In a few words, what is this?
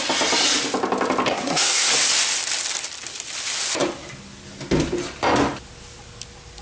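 plastic bag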